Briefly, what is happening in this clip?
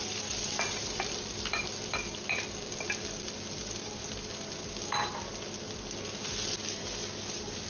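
Julienned carrots and green beans sizzling loudly in a hot oiled frying pan as they are tipped in and stir-fried with a wooden spatula. The spatula makes sharp clicks against the pan.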